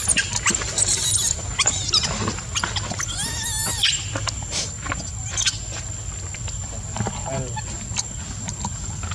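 Macaques grooming on rocks: scattered rustles and soft clicks, with a short, high, wavering squeal from a monkey about three seconds in. A faint steady high tone runs underneath.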